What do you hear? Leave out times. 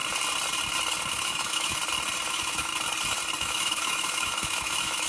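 Wilesco D6 toy steam engine running with a steady mechanical rattle, together with the belt-driven Forge Shop M61 model.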